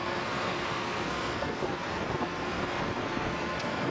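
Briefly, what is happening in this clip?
Gale-force wind blasting across a cargo ship's open deck and buffeting the microphone, over the rush of heavy seas breaking along the hull in a storm.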